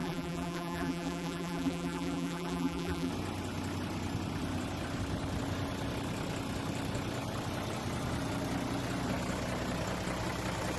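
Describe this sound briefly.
Mitsubishi Fuso Fighter dump truck's 6D17 straight-six diesel engine idling steadily.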